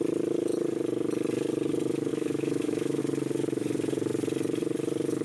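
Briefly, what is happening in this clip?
Small ATV engine running at steady revs as the quad drives through grass.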